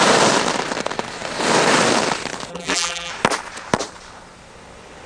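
Small firecrackers going off on gravel: two bursts of hissing, then three sharp bangs about half a second apart.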